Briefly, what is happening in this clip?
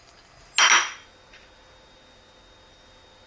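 Dry ingredients going into a stainless steel mixing bowl: a soft hiss as flour pours in.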